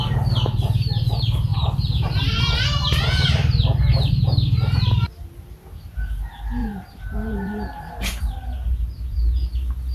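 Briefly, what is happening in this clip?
Chickens peeping and clucking, a rapid run of high, short, falling cheeps over a steady low hum.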